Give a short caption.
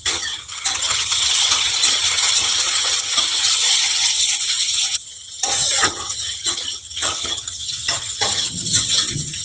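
Sliced bitter gourd sizzling as it fries in hot oil in a pan.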